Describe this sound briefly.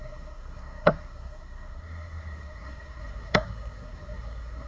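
Cold Steel Perfect Balance Thrower, a long steel throwing knife, striking frozen wooden log targets.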